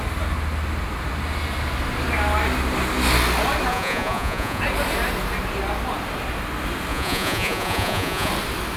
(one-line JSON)
{"title": "Sec., Zhongzheng Rd., 五結鄉二結村 - In front of the convenience store", "date": "2014-07-25 17:46:00", "description": "In front of the convenience store, Traffic Sound\nSony PCM D50+ Soundman OKM II", "latitude": "24.71", "longitude": "121.77", "altitude": "11", "timezone": "Asia/Taipei"}